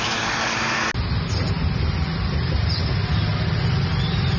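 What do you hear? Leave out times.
Road traffic through floodwater: vehicle engines and tyres churning and splashing through the water.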